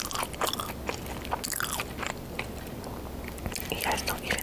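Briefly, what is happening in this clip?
Close-miked chewing and biting of seasoned French fries, a dense run of moist mouth clicks and crisp crunches, over a faint steady low hum.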